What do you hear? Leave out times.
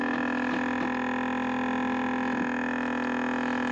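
Countertop vacuum sealer's pump motor running with a steady, even hum while it draws the air out of a plastic bag.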